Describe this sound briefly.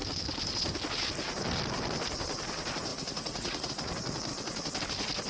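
Two-bladed helicopter hovering low overhead, its rotor beating steadily. Loud rushes of rotor wash hit the microphone a few times.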